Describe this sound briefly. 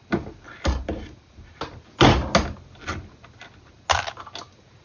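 Irregular sharp metallic clicks and clinks from pulling bullets out of 7.62 NATO cartridges with a press-mounted bullet puller and handling the loose bullets and brass cases.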